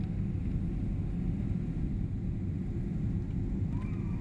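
Steady low rumble of an airliner's engines and rushing air inside the passenger cabin while descending to land, with a brief faint voice about four seconds in.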